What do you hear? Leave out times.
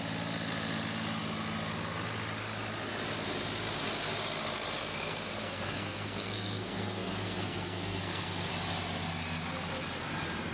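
Tractor engines running as a line of tractors drives past one after another: a steady low engine note whose pitch shifts as each tractor goes by, with tyre and road noise.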